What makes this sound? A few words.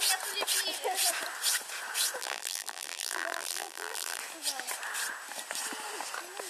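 children's voices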